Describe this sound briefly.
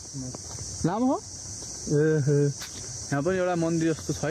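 A steady, high-pitched drone of forest insects, with a man's voice coming in short bursts over it.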